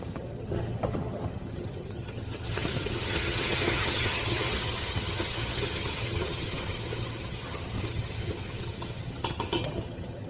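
Diced onion frying in hot oil in a stainless steel pot and being stirred with a spoon. The sizzling swells sharply about two and a half seconds in and then slowly dies down. Near the end the spoon gives a few quick taps against the pot.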